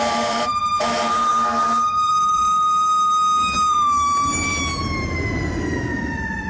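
Fire apparatus's Federal Q2B mechanical siren held at its peak pitch, then slowly winding down from about three and a half seconds in. Over it, an air horn blast ends about half a second in and a second blast follows for about a second.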